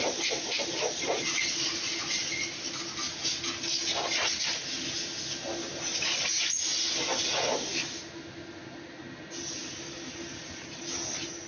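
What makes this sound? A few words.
workshop noise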